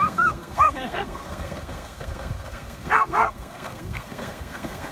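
Sled dogs in harness barking and yipping as they run: several short yips in the first second, then two louder barks about three seconds in.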